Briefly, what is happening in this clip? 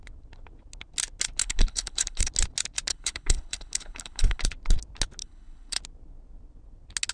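Plastic model kit parts being clipped from the runners with hobby nippers.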